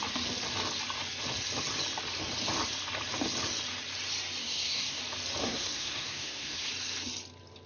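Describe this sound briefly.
Tap water running into a plastic bowl of raw in-shell peanuts in a steel sink while a hand rubs and stirs them clean.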